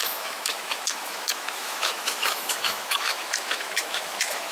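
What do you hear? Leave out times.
Close-up eating sounds.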